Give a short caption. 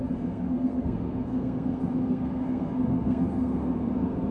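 Moscow metro.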